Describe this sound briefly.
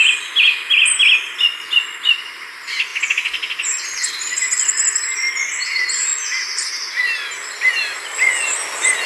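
Birds chirping.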